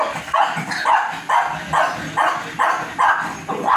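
Small dog barking repeatedly and excitedly, about two to three short barks a second in an even run, while it goes after a live crab.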